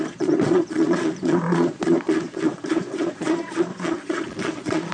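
A ewe making a low, rhythmic rumbling murmur to her newborn lambs, pulsing about four times a second: the soft mothering call a ewe uses to bond with and call her lambs.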